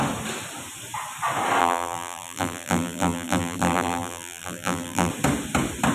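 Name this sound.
hammer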